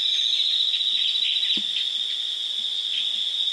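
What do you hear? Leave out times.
Steady high-pitched insect drone in forest.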